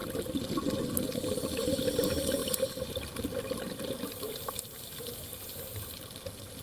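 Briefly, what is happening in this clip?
Scuba diver breathing through a regulator underwater: a hiss on each inhale.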